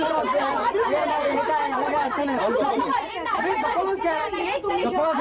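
Several people talking over one another at once: continuous overlapping chatter of a group of men and women.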